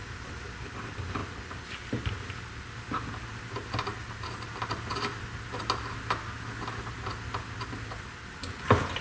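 Light scattered clicks and taps of small plastic security-camera parts being handled and marked with a marker pen, with a louder click about eight and a half seconds in. A faint steady low hum sits underneath.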